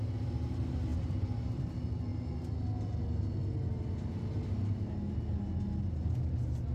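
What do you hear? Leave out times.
Scania K230UB city bus's five-cylinder diesel engine running under way, a steady low rumble whose pitch rises and falls again and again as the bus accelerates and changes gear.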